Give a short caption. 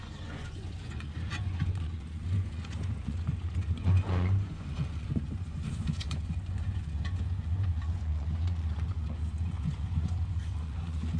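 Ford Explorer's engine running steadily.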